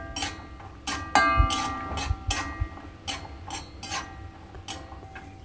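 Metal spatula stirring cashews roasting in ghee in a metal kadai, scraping and knocking against the pan: a string of sharp clinks, several ringing briefly.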